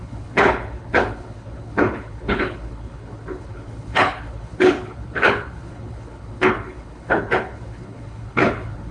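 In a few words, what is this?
taps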